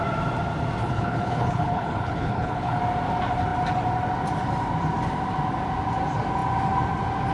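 Kawasaki C751B metro train running on the line, heard from inside the car: a steady whine, most likely from the traction motors, slowly rising in pitch over the rumble of the wheels on the track.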